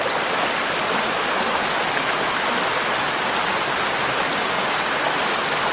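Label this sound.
creek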